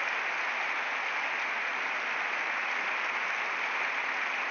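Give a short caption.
Large audience applauding: a dense, steady wash of many hands clapping.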